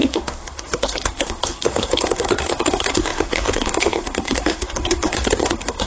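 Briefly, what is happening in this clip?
Continuous typing on a Heavy-9 Topre-style keyboard with Deskey sliders and BKE-style rubber domes, GMK keycaps on a stainless steel plate.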